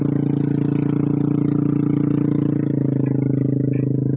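Small motorcycle engine running steadily with a droning note, its pitch dropping slightly about three seconds in.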